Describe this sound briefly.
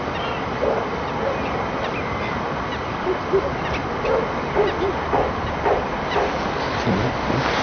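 Scattered short calls from wetland birds over a steady background hiss.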